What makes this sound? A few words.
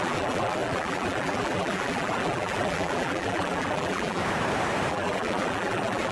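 river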